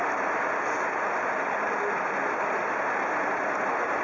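Heavy truck's diesel engine idling: a steady, even noise that does not change, with a couple of faint ticks.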